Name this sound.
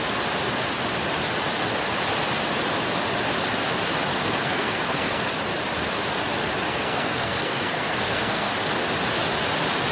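rain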